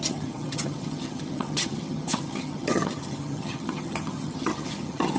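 Tennis balls being struck and bouncing on a court: irregular sharp pops and knocks, the loudest about two and a half seconds in and two more close together near the end, over a steady low background noise.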